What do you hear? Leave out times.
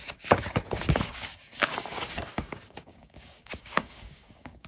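Picture-book pages being turned and handled: rustling and crinkling of paper with many short taps and flaps.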